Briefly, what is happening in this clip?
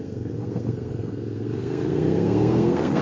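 A 2005 Suzuki SV650's V-twin, fitted with an aftermarket Beowulf exhaust can, pulling away and accelerating.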